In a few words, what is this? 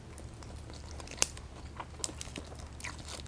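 chewing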